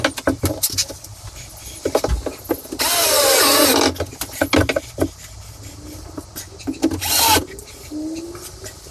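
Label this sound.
cordless drill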